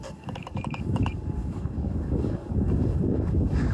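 Wind rumbling and buffeting on the microphone, with a few short high beeps about a second in.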